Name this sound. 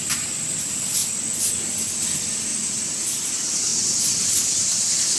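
insects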